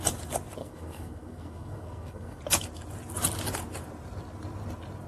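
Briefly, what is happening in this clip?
Close-up biting and chewing of crispy fried chicken, with irregular sharp crunches over a faint steady hum.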